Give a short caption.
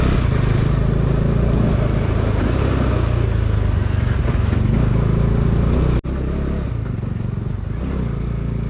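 Motorcycle engine running loud and steady.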